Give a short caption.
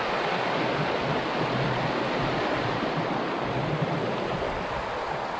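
Shallow river water rushing steadily over rocks and through small rapids.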